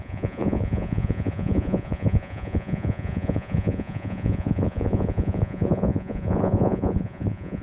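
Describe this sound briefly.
Small motorboat under way.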